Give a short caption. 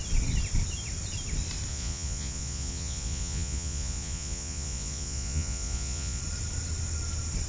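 Steady, high-pitched chorus of insects.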